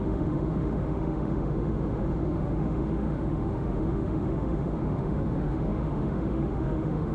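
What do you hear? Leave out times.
Steady cabin noise of a Boeing 737-700 in flight: its CFM56-7B jet engines running under climb power together with airflow rush, heard from a window seat beside the engine.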